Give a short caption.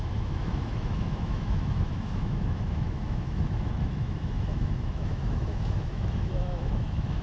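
Steady wind rumble on the microphone of a camera moving along a road, with vehicle and traffic noise beneath it.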